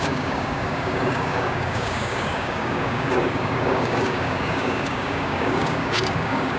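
Steady rumble of a motor vehicle running, with a faint steady hum in it. It drops out abruptly for a moment near the end.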